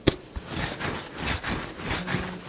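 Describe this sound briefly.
Hands working bagel dough on a floured wooden board: scattered soft taps and thuds as the dough pieces are handled and pressed flat.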